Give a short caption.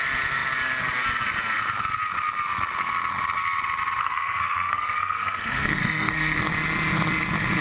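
Onboard sound of a radio-controlled glider in flight: a steady whining buzz.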